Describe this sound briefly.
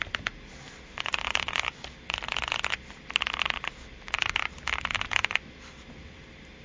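Typing on a QK65 mechanical keyboard with Boba U4T tactile switches in a POM plate and Drop DCX keycaps, with the marbly sound the uploader describes: a few single keystrokes.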